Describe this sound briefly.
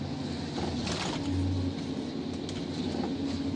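John Deere 1270G harvester's diesel engine and hydraulics running steadily, heard from inside the cab, while the H480 harvester head feeds and cross-cuts a log.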